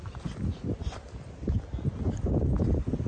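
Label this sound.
wind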